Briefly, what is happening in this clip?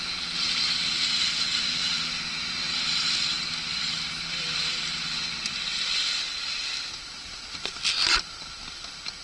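Water lapping and sloshing against a small boat's hull.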